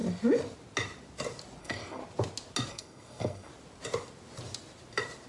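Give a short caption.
Wire whisk stirring dry semolina, coconut and milk-powder mix in a glass bowl.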